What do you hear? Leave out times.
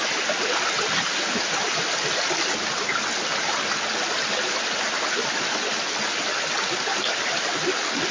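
Light waterfall running in several thin streams down rocks: a steady rush of falling water with small irregular splashes over it.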